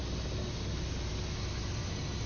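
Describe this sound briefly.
Ka-52 attack helicopter's engines and coaxial rotors heard from inside the cockpit in low, level flight: a loud, even rumble with a steady hiss over it.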